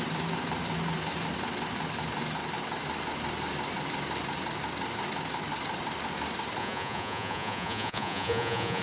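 Mitsubishi Fuso truck's diesel engine running steadily while its truck-mounted hydraulic knuckle-boom crane is operated, with a single click about eight seconds in.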